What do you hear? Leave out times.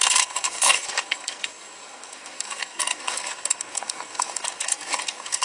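Handling noise from a cable in corrugated plastic conduit and a thin aluminium cover plate being fitted: irregular clicks, light knocks and rustling, in several short flurries with quiet gaps between.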